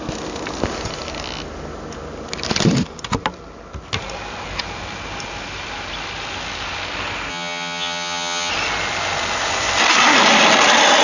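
Electric motor and propeller of a small RC Cessna 182 model plane: a faint steady whine, then a loud rushing propeller noise starting about nine and a half seconds in. A few sharp knocks come about three seconds in.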